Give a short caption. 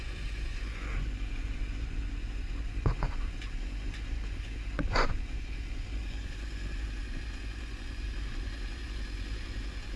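Motorcycle engine idling steadily while the bike stands still.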